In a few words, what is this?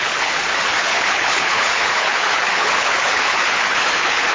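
applause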